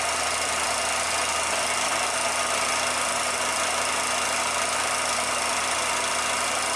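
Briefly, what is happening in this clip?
Steady whirr and clatter of a film projector running, unchanging throughout.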